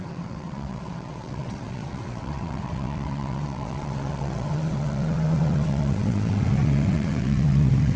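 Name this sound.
vehicle engine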